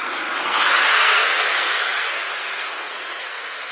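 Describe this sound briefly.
A JR West 227 series electric train running on the rails as it draws away, a steady rush of wheel-and-rail noise with a few faint clicks from the rail joints.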